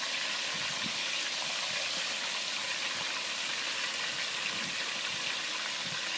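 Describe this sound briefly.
Hot cooking oil sizzling steadily as chicken fries: an even hiss with scattered small crackles.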